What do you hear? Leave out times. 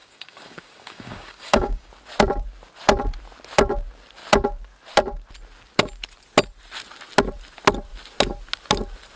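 Hatchet chopping a notch into a small log lying on snow, with sharp, evenly spaced blows.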